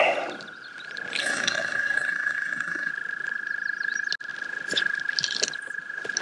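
A frog's long, steady trill on one high pitch, swelling a little and fading slightly, with a loud rush of breath at the very start.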